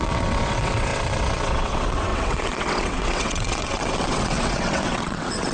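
Small mini bike engine running steadily while riding, with heavy wind rumble on the helmet microphone.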